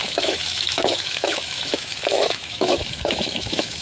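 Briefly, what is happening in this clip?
Onions, garlic and green chillies sizzling as they fry in a large metal bowl over a wood fire, with a metal spoon scraping and clinking against the bowl as they are stirred.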